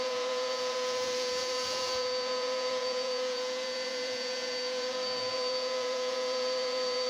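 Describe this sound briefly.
Industrial vacuum cleaner running steadily with a high whine while it sucks up shredded paper through its hose, with a few faint ticks.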